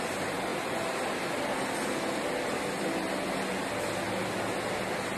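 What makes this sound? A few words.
industrial machinery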